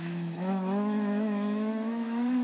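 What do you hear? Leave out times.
Rally cars driven flat out, the first a Mk2 Ford Escort, engines revving hard, their pitch climbing and falling again and again through gear changes and braking for a corner. Several loud passes close by.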